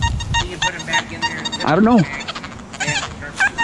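XP Deus metal detector with an X35 coil giving short, broken target tones in its deep full-tones program as the coil sweeps over a clad half dollar buried about ten inches deep. The owner is baffled by this response after changing frequencies.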